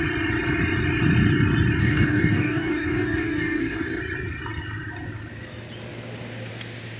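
A vehicle engine running steadily with a low rumble, loudest about one to two seconds in, then fading away over the last few seconds.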